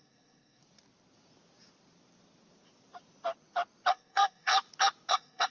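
Wild turkey yelping close by: a run of about eight evenly spaced yelps, roughly three a second, starting a little past halfway, growing louder and then easing off slightly.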